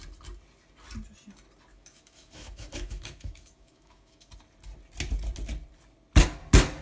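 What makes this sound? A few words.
tap water, knife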